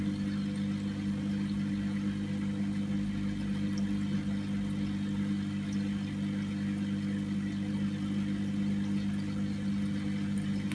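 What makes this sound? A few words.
aquarium pump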